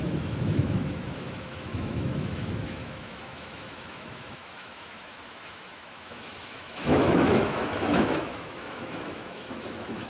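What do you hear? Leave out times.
Steady rain falling, with thunder.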